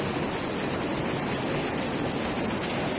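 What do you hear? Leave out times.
Floodwater rushing and churning through a flooded building, a loud steady rush of noise without a break.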